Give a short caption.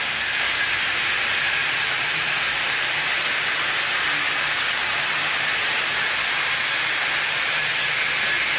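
Steady hissing noise, strongest in a high-middle band, over a faint low hum.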